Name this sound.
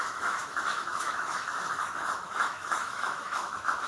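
applause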